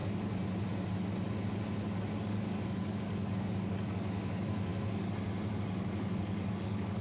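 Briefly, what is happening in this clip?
Cessna 172D's Continental O-300 six-cylinder piston engine and propeller running steadily in flight, heard inside the cabin as an even low drone under a constant rush of air.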